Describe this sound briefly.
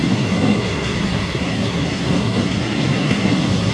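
Long freight train of empty flat wagons rolling past at speed: a steady, loud rumble of wheels on the rails, with faint thin high tones ringing over it.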